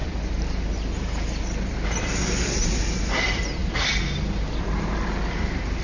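Grazing horse snorting twice, two short breathy blows about three and four seconds in, over a steady low rumble.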